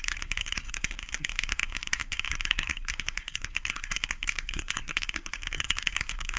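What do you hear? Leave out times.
Steady typing on a custom mechanical keyboard, a Matrix 8xv2.0 Add in a full aluminium case with an aluminium plate and lightly lubed Cherry MX retooled black linear switches. Keystrokes follow close together.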